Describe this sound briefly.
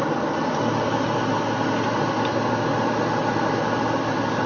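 Steady whir and hiss of a hobby spray booth's exhaust fan pulling air through a furnace filter, with airbrush air hiss.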